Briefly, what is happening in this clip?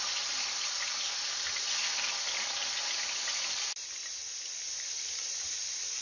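Meatballs frying in hot oil, a steady sizzle with fine crackling.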